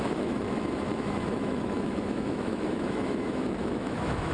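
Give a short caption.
Two-stroke racing kart engine at speed, heard from onboard.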